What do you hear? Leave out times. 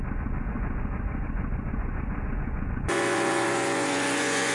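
Yong Heng 4,500 psi high-pressure PCP air compressor running steadily with an even motor-and-pump hum while filling an air tank.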